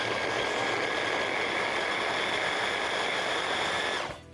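Electric hand blender with a chopper bowl running steadily, mincing whole garlic cloves with salt and oil. It makes a motor hum with a steady whine, starts suddenly and cuts off about four seconds in.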